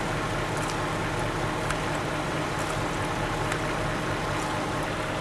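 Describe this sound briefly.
The BMW 545i's 4.4-litre V8 idling steadily, warmed up to operating temperature.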